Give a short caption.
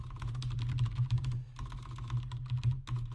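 Typing on a computer keyboard.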